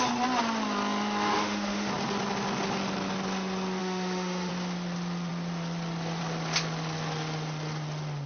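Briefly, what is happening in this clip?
Honda CRX's B20 VTEC four-cylinder engine heard from inside the cabin at light throttle.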